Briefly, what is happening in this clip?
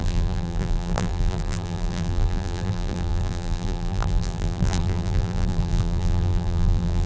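Dacia Duster driving slowly along a bumpy forest dirt track, heard from inside the cabin: a steady low engine and tyre rumble with a constant hum, and scattered light knocks and clicks over the rough ground.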